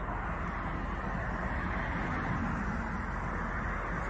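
Steady low rushing noise with no distinct events, like outdoor traffic or wind.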